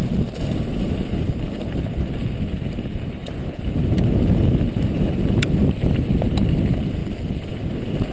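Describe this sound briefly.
Mountain bike descending a rocky trail, heard through a helmet-mounted camera: wind buffeting the microphone mixed with the rumble of the tyres, with a few light rattling clicks.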